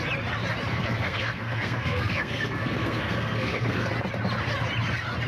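A flock of broiler chickens squawking and clucking continuously, dense and overlapping, as they are caught by hand and crated. A steady low hum runs underneath.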